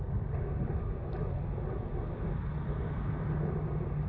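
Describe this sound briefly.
Steady rush of wind on the microphone and road noise while riding a bicycle, heaviest in the low end.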